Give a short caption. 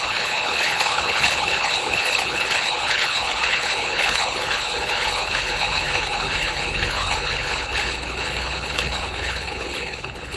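Timemore C2 hand coffee grinder being cranked, its steel conical burrs crushing coffee beans with a steady grinding rasp and faint clicks.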